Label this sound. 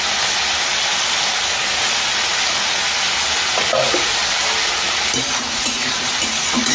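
frying food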